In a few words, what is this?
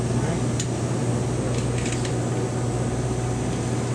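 tongs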